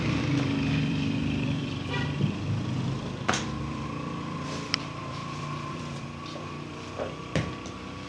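A motor running steadily, with a steady higher whine joining about three and a half seconds in and a few sharp knocks.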